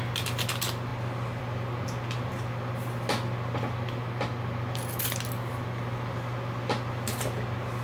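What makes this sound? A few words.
object handling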